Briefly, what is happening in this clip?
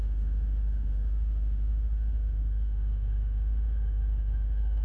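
Chevrolet Scottsdale pickup's engine running at idle, a steady low rumble.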